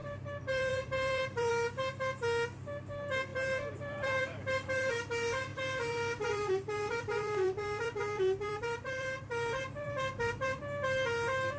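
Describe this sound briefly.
Telolet basuri bus horn playing a long tune of quick stepped notes.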